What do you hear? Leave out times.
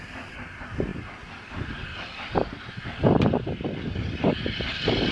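Steam tank locomotive working a train, its exhaust chuffing in uneven beats over a steady rushing haze.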